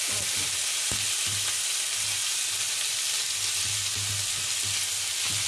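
Onions, almonds, apricots and boiled eggs sizzling in oil in a frying pan as they are stirred with a spatula. The steady sizzle runs throughout, with a few faint clicks of the spatula.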